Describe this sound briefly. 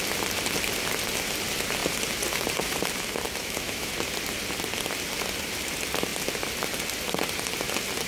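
Steady rain falling on a surface, a constant hiss with many individual drops ticking at irregular intervals.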